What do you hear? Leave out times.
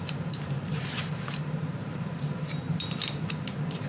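Jaws and plate of a gear and pulley puller being taken apart and refitted by hand: scattered light metal clicks and clinks.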